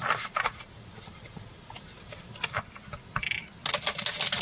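A deck of cards being shuffled by hand: soft quick clicks and flicks of card edges, thinning out for a moment about a second in, then picking up again and growing busier toward the end.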